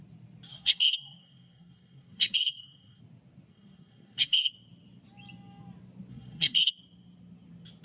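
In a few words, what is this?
bulbul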